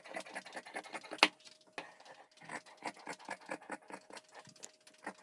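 Large tailor's shears cutting along a chalk line through printed dress fabric on a table: a quick run of short snips as the blades close again and again, with one louder snip about a second in.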